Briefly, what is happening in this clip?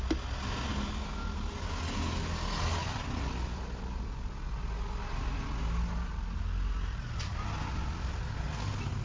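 Roosters crowing several times.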